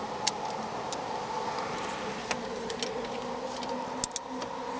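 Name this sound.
head unit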